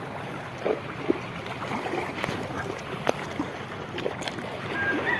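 Shallow sea water lapping against rocks, a steady wash, with a few light clicks. A faint, thin high tone comes in near the end.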